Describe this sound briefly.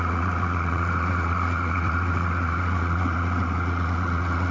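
Caterpillar motor grader's diesel engine running at a steady pitch: a deep, even drone with no revving.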